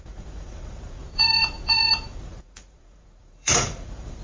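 Two short, buzzy beeps from the IBM PC Convertible's built-in speaker, about half a second apart. After a second of dead silence comes a sharp click, and a further short tone near the end.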